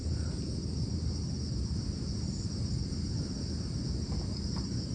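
A steady, high-pitched chorus of insects chirring in the riverside vegetation, over a low continuous rumble.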